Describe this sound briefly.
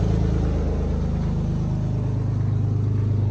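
Chrysler 300's 3.5-litre V6 idling steadily on fresh spark plugs, no longer misfiring, with a bit of an exhaust leak.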